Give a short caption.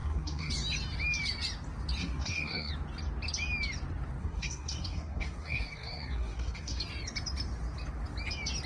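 Small aviary birds, finches and softbills, chirping and calling.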